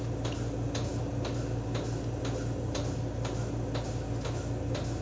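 Vacuum milking machine running on a cow: the pulsator clicks evenly, about twice a second, over a steady low hum.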